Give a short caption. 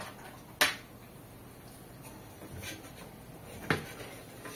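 Plastic parts of an LED ceiling light being handled and fitted together.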